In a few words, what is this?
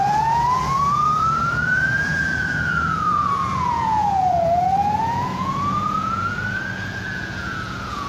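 siren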